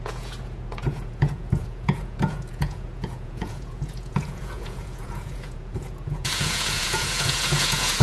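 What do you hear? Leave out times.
A spoon clicks and scrapes against a frying pan while minced pork and sauce are stirred.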